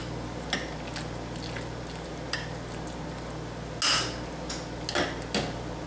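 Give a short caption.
Metal spoon clinking against small glass bowls of creamy chicken filling as it is stirred: about seven short, sharp clinks at uneven intervals.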